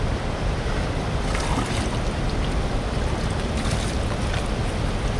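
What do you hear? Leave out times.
Steady rush of churning tailwater below a dam, a dense low noise that never lets up.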